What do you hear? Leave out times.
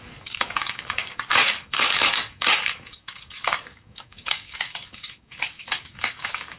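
Sharp plastic clacks and clicks from a Tokyo Marui toy Glock 26 pistol being spun and caught in the hands.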